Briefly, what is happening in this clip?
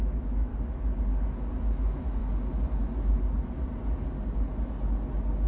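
Cabin noise inside a Mahindra Scorpio cruising on an expressway, heard from the rear of the cabin: a steady low road rumble with tyre noise from BFGoodrich all-terrain tyres, plus engine drone and some wind.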